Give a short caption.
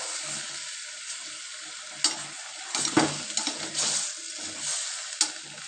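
Spoon stirring and scraping in a stainless steel pot of sautéing chicken and sliced sponge gourd (patola), over a steady sizzle.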